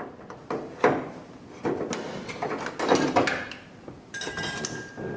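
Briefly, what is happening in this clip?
Metal clinks, taps and knocks of hand tools and hardware against the bare steel inner panel of a car door during window adjustment.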